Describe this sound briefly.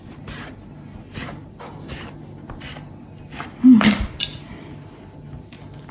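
A plastic dough scraper pressed down through a thin round of dough onto a stone countertop, giving scattered short taps as strips are cut.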